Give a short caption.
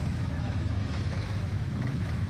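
A procession of motorcycles riding slowly past, their engines running steadily at low revs with no revving.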